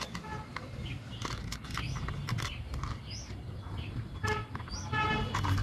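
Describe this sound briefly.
Scattered light clicks and taps of hands handling a plastic toy car body.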